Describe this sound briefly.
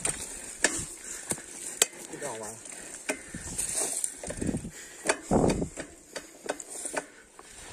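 Irregular clicks and knocks from a mountain bike rattling over rough ground.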